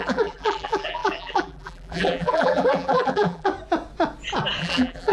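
Two men laughing heartily together in quick, rhythmic ha-ha pulses, with a brief lull about a second in before the laughter picks up again.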